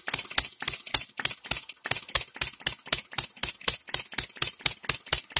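Small three-stroke (non-compression) model gasoline engine with buzz-coil ignition running steadily on its own, firing with an even, sharp crack about three times a second.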